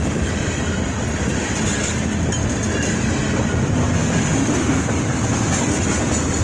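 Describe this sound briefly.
Freight train cars, boxcars and tank cars, rolling past: a steady loud rumble of steel wheels on rail with a clickety-clack over the rail joints.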